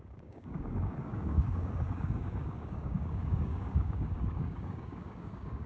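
Suzuki Jimny engine running hard with its wheels spinning in deep snow, the vehicle stuck, starting about half a second in.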